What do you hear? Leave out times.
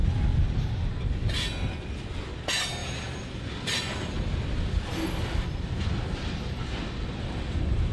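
Freight train rolling past: a steady heavy rumble from the diesel locomotives and wagons.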